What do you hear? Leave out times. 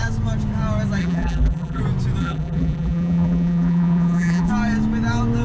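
The Lotus Exige 380's supercharged V6 engine is being driven hard on a track. It climbs in pitch under acceleration and drops sharply at each gear change, several times over.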